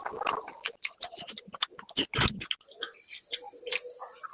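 Close-up chewing of fried rice, with many small wet mouth clicks and smacks, and a single dull knock about two seconds in.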